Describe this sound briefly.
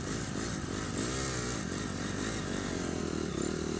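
Honda CRF250 dirt bike's single-cylinder four-stroke engine being ridden, revving up and down over and over, its pitch rising and falling with the throttle.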